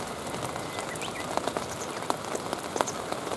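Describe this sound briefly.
Steady rain falling on a stony riverbank, with many close raindrop ticks scattered throughout.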